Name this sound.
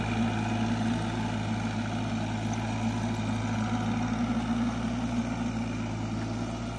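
track loader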